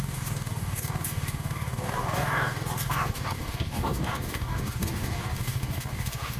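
Small motorcycle engine running steadily under load as it pulls a loaded sidecar, a low rapid chugging throughout, with people talking over it.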